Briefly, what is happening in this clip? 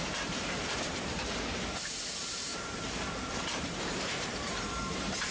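VCP 991 net-welding bagging machine running steadily.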